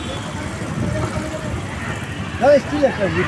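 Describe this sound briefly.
Street traffic rumbling steadily.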